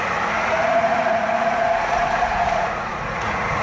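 Electric remote-control tracked aircraft tug pulling a light plane by its nose wheel: a motor whine rising slightly in pitch over the steady rolling noise of its tracks.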